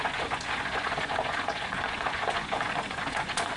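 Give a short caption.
Battered boneless chicken deep-frying in a pot of hot oil: a dense, crackling sizzle of bubbling oil.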